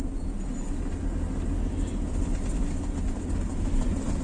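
Steady low rumble of a car's engine and tyres on the road, heard from inside the cabin while driving slowly along a city street.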